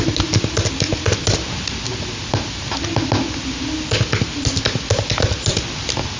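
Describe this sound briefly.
Typing on a computer keyboard: clusters of quick keystrokes separated by short pauses.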